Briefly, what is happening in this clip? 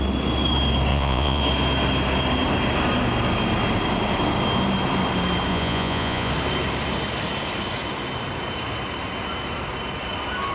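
TGV trainset running slowly beneath an overbridge, its rumble growing louder as it comes close and passes under, with a steady high whine that slowly drops in pitch.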